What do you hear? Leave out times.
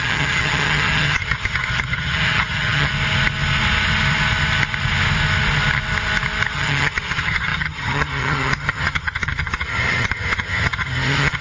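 Single-cylinder two-stroke racing kart engine under full throttle through a lap, heard from the driver's helmet. Its pitch climbs steadily along the straights and holds high.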